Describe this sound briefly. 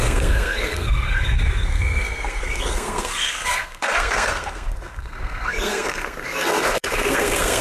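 HNR H9801 Mars 1/10-scale 4WD RC monster truck driving on gravel: its electric motor whines up and down in pitch with the throttle over a rough rolling noise from the tyres and a strong low rumble.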